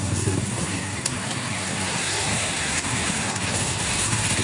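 Steady low rumble of vehicle engines in street traffic, with a few faint clicks of a steel ladle against a steel pot.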